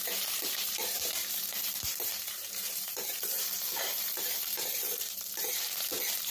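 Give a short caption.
Urad dal, dried red chillies and curry leaves sizzling in hot oil in a stainless steel kadai, being sautéed while a steel ladle stirs and scrapes the pan with frequent short scraping clicks over a steady hiss.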